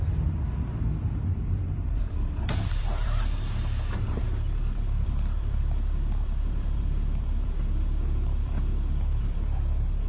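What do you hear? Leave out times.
2005 Thomas FS-65 school bus's diesel engine running under way, heard from inside at the front of the bus, easing off as the bus slows to a stop.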